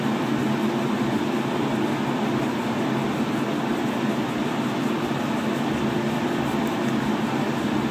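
Steady low hum with a hiss, a room's mechanical background noise. It holds level throughout with no distinct knocks or clicks.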